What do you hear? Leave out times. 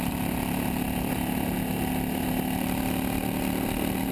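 Yamaha V-Star 650's air-cooled V-twin engine running steadily at highway cruising speed, its pitch drifting slightly, with wind rushing over the handlebar-mounted camera's microphone.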